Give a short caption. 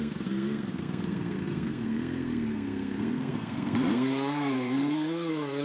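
Dirt bike engine revving hard in repeated bursts.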